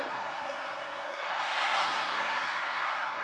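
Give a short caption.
Traffic passing on a wet, slushy road.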